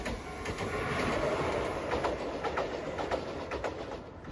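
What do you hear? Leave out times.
Japanese level-crossing warning bell ringing in a rapid, even rhythm.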